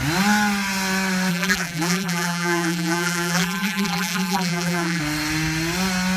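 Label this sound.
chainsaw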